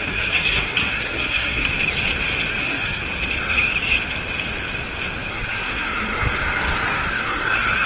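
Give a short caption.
Steady rushing wind and tyre noise of a road bike rolling along tarmac, heard through a camera riding on the bike or rider.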